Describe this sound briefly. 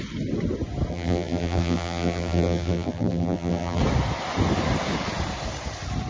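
Small SUV's engine revving hard as its front wheels spin and churn through deep mud and water, splashing. Later the engine note rises and falls as the wheels find grip and the car pulls free, with excited whoops over it.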